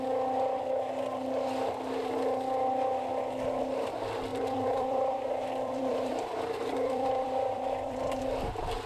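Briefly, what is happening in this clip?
Cement mixer running steadily, heard from inside its turning drum: a constant machine hum with the gritty rush of concrete mix tumbling against the drum wall.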